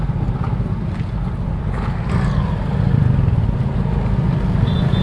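Motorcycle and other vehicle engines running with a low rumble as traffic crosses the railway tracks. A short, high-pitched beep comes near the end.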